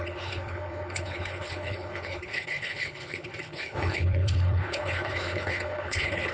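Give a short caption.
Hand vegetable peeler scraping down a long white root vegetable in a quick run of light, repeated scratching strokes.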